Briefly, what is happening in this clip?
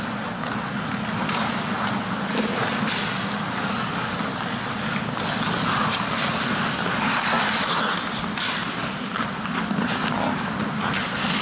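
Ice hockey play heard from a goalie's helmet camera: a continuous scraping rush of skates on ice, broken by scattered sharp clacks and knocks of sticks and puck.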